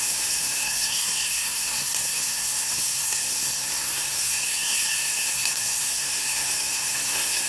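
Steady hiss of small bird eggs frying on a stone heated by a wood fire, with a few sharp clicks over it.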